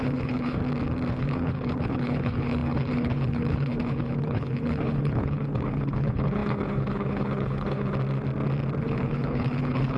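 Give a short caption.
Unlimited hydroplane's turbine engine running at racing speed, heard from inside the closed cockpit: a loud, steady drone that drifts up and down a little in pitch, over the rush of wind and water.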